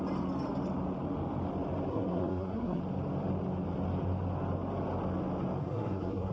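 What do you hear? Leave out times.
Vehicles running with sirens wailing in a loud, dense film sound mix.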